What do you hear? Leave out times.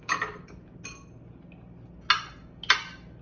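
Metal fork clinking against a glass bowl and plate.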